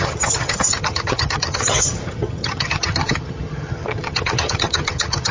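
Manual two-handled hand clipper snipping through a goat's hair: a rapid run of small metallic clicks, pausing briefly about halfway through.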